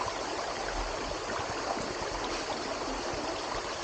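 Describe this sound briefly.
Stream water running over rocks: a steady, even rush with no change.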